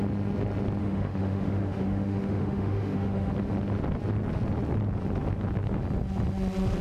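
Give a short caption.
DJI Phantom 2 quadcopter's motors and propellers, heard from its onboard camera: a steady hum while it hovers low.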